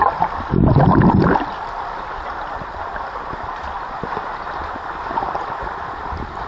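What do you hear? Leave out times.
Pool water heard through a submerged waterproof camera.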